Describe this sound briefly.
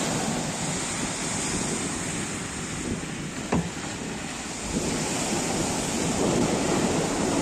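Ocean surf breaking and washing up a sandy beach, with wind buffeting the microphone.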